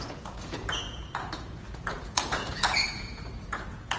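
Table tennis ball being struck back and forth in a rally: sharp clicks off the bats and bounces on the table, roughly every half second, several with a short high-pitched ping ringing after them.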